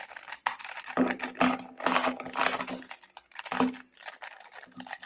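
Plastic puzzle cube (YuXin Treasure Chest cube) being handled and twisted in the hands: irregular light clicks and clacks of its plastic pieces.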